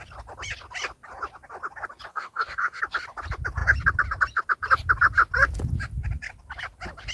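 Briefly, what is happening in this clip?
Chukar partridges calling.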